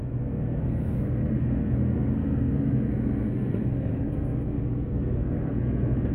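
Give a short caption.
Inside a Mercedes-Benz Citaro bus under way: its OM457LA six-cylinder diesel engine running.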